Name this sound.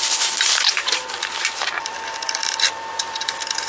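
packaging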